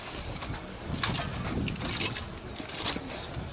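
Wind rumbling on the microphone, with a few short, sharp scrapes of shovels in soil as men fill in a grave with earth.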